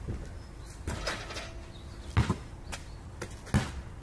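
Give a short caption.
Basketball bouncing on an asphalt court.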